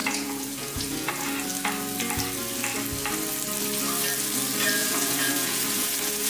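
Sliced scallion frying in hot oil in a deep pot: a steady sizzle as the aromatics are flash-fried to release their fragrance, stirred with a wooden spoon.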